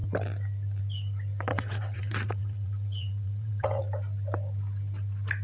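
Water drunk from a glass with soft swallowing sounds, then a few small knocks and clicks about one and a half seconds in as the glass is handled and set down, over a steady low hum.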